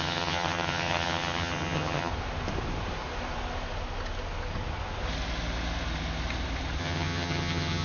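Diesel semi-truck engine idling, a steady low rumble with a hiss over it. About four and a half seconds in, the hum deepens and steadies.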